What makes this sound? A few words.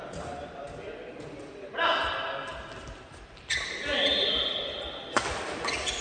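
badminton racket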